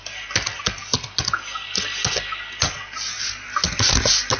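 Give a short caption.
Typing on a computer keyboard: irregular key clicks with short pauses between runs, as a username, a password and a short command are entered at a login prompt.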